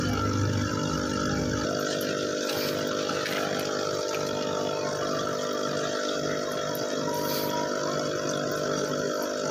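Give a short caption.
Aquarium air pump humming steadily, with bubbles fizzing up from the air line.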